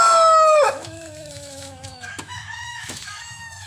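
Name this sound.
rooster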